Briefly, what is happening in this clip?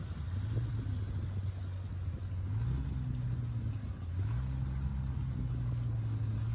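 Long-tail boat engine running under way, its pitch rising and falling several times.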